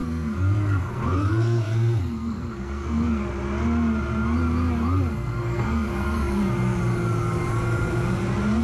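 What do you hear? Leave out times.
RC hovercraft's electric motors and propellers running, heard from on board. The lift fan gives a steady hum, while the twin thrust propellers' pitch keeps rising and falling as their throttle changes, over rushing air.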